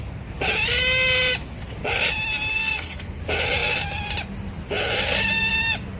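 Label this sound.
ferret-badger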